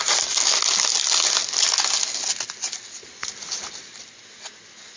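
Crinkling and crackling of a clear plastic tray and crisp nori seaweed snack sheets as fingers lift a sheet out. The crackle is dense for the first two seconds or so, then thins to a few scattered ticks.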